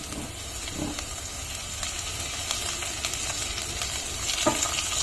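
Chopped garlic and green chilli sizzling in hot mustard oil in a steel kadhai while being stirred with a silicone spatula; the sizzle grows a little louder near the end.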